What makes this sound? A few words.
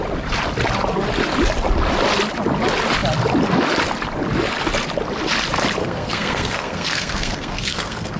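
footsteps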